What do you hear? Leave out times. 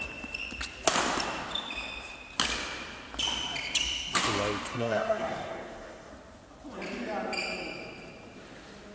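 Badminton rally.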